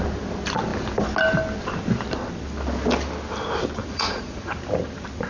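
Close-miked eating sounds: sipping soup from a wooden spoon and chewing, with scattered wet mouth clicks. About a second in comes a brief ringing clink as the small sauce cup is set down on the plate.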